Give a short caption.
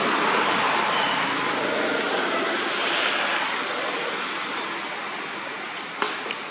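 Road traffic going by.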